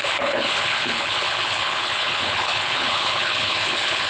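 Sliced cabbage, green pepper, mushrooms and sweet corn sizzling in hot oil in a kadhai (wok) as a spatula stirs them, a steady hiss with a couple of light knocks about half a second in.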